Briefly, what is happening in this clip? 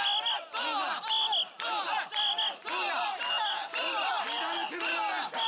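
Crowd of mikoshi bearers shouting a rhythmic carrying chant in unison while shouldering a portable shrine, many voices overlapping in a steady repeating beat.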